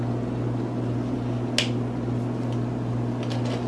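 A single sharp click about two seconds in, the on/off switch of the Spider Farmer SF2000 grow light's control box being flipped on, over a steady low hum.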